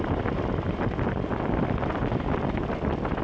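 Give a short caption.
Wind rushing over a helmet-mounted camera's microphone on a moving motorcycle, with the engine and the tyres on loose gravel beneath it. Steady, with small swells in loudness.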